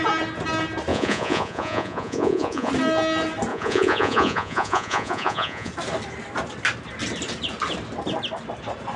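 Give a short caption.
Silky and Kadaknath roosters fighting: scuffling and wing flapping.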